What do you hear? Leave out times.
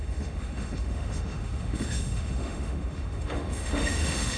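Freight cars rolling slowly along the track, wheels rumbling on the rails, with high-pitched wheel squeal breaking out several times.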